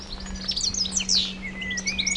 Dartington, Devon, UK - soundcamp2015dartington goldfinch